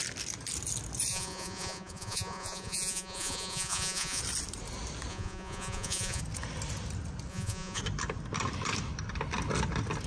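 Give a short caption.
Clicks and key rattling as a fire alarm pull station is handled.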